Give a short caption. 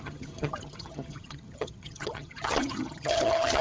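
A small hooked shark thrashing at the surface beside a boat hull, irregular splashes of water.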